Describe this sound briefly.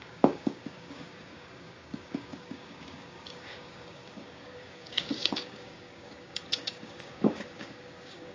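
Bengal kittens at play.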